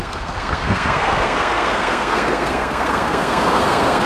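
Steady rush of shallow seawater washing and lapping around people wading, with wind rumbling on the microphone.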